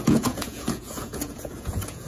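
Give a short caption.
Cardboard shipping box being cut open with a box cutter and its flaps pulled open: an irregular run of cutting, tearing and cardboard scraping and rustling sounds.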